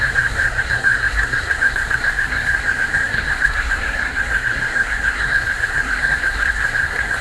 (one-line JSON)
{"title": "桃米紙教堂, 南投縣埔里鎮桃米里, Taiwan - Frogs and Flow sound", "date": "2016-04-18 19:30:00", "description": "Frogs chirping, Flow sound, Traffic Sound", "latitude": "23.94", "longitude": "120.93", "altitude": "468", "timezone": "Asia/Taipei"}